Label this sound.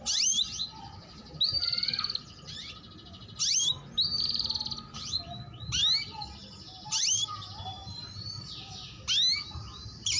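canary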